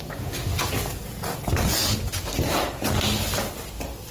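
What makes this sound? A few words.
buffalo calf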